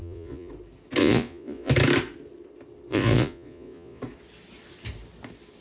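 Plastic push-pull rice bucket's sliding lid being pushed and pulled by hand: four short plastic scraping slides, then a few light clicks.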